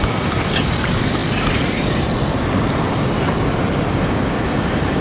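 Steady rushing noise of wind and moving water, with wind buffeting the microphone.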